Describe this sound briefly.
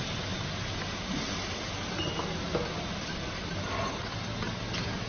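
Mutton, onions and a dark sauce sizzling steadily on a hot steel teppanyaki griddle, with metal spatulas scraping and tapping the plate now and then as the food is stirred.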